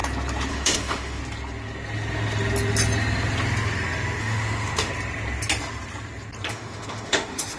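Spatula stirring a pan of simmering chicken curry. About eight sharp clinks of the utensil knocking against the pan are scattered through it, over a low, steady background.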